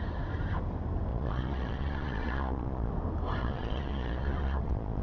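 Spinning reel being cranked to reel in a hooked catfish, over a steady low rumble of wind on the microphone.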